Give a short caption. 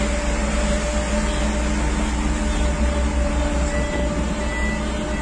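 Steady road and engine noise heard inside a moving car's cabin, with a low engine drone running underneath.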